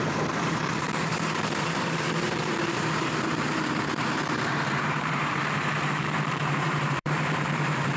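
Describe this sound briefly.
Heavy wind and road noise in a moving car at highway speed.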